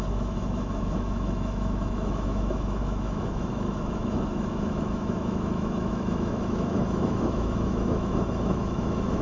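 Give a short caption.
Motorcycle engine running steadily with road noise during a ride, as picked up by the motorcycle's own dash cam.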